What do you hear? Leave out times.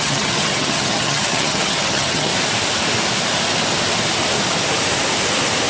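Steady, even rushing of flowing water at the water mill, a constant hiss with no separate knocks or splashes.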